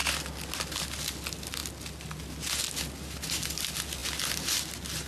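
Small clear plastic zip bag of diamond painting drills crinkling in the fingers as it is handled, in irregular crackles.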